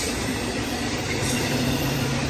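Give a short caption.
BNSF intermodal freight train's container-laden well cars rolling past close by: a continuous rumble of steel wheels on rail, with a few brief sharp clanks.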